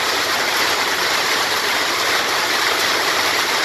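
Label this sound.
noise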